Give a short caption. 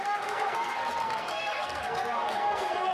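A basketball being dribbled and bounced on a wooden gym floor during live play, with repeated knocks, shoes squeaking and voices calling across the hall.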